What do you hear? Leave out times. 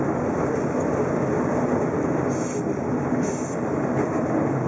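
Old wooden-bodied street tram running along the rails, heard from inside at the front: a steady rumble of wheels and running gear.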